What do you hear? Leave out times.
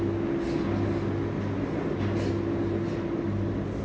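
Ipso WE165 commercial washer-extractor tumbling a load of bed linen in its wash cycle.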